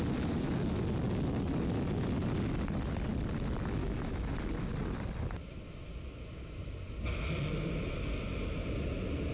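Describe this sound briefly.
Loud, steady rocket-engine noise from the Angara 1.2's RD-191 first-stage engine at liftoff, cut between different recordings.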